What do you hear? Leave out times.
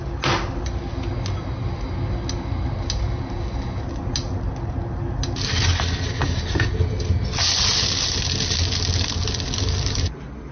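Oatmeal pancake batter being handled and the pancakes frying in a nonstick pan. First come a few knocks of a bottle and cap on the counter.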